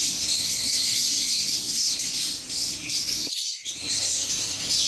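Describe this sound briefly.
Fischer's lovebirds chirping and chattering, a dense stream of shrill high chirps with a few short breaks.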